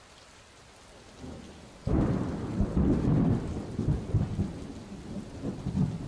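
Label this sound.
thunderstorm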